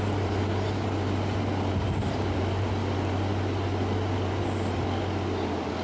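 Tractor diesel engine running steadily at work puddling a flooded paddy field, a low even hum that eases off about five and a half seconds in.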